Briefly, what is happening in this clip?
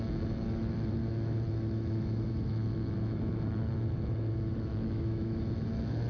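Senior Telemaster RC model airplane's engine and propeller running steadily in flight.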